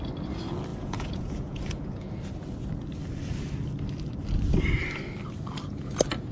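Hands handling a caught California sheephead in a mesh landing net on a kayak: scattered small clicks, scrapes and rustles as the fish is tied up, with a louder bump about four and a half seconds in.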